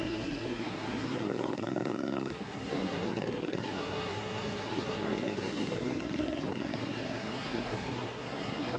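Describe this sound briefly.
Honda Africa Twin motorcycle engine and exhaust at road speed, its pitch climbing several times as it accelerates, over wind rush.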